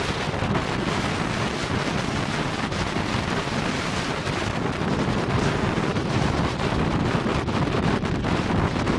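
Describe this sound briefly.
Strong gusty wind blowing straight onto the microphone.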